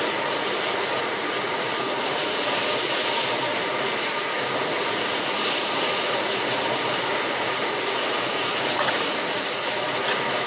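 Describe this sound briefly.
A steady electric motor or fan whirring without a break, with a few sharp clicks and knocks of packets and containers being handled.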